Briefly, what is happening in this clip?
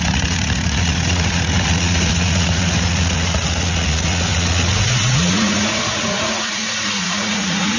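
Pulling-vehicle engines at a truck and tractor pull.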